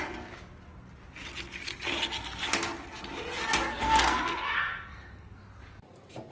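Hands handling an orchid's root ball, bound with wire, and its leaves: a rustling, crackling stretch of dense little clicks that dies down, with a few light clicks near the end.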